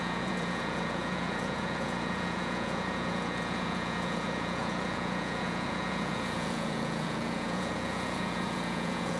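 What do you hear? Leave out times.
Ventrac tractor running with its Tough Cut brush-cutter deck engaged, a loud steady drone as it mows through overgrown brush and tall grass.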